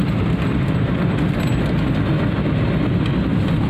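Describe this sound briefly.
Steady road and engine noise heard from inside a moving car's cabin, a low even rumble with no change in pace.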